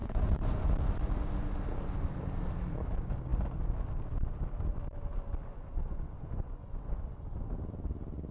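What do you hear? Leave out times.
Honda CBR125R's small single-cylinder four-stroke engine heard on a ride.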